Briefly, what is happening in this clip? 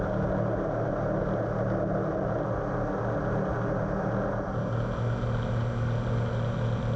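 Alien RR5 five-inch FPV mini quadcopter's brushless motors and propellers spinning at a steady speed: an even, unchanging hum over a broad rushing noise.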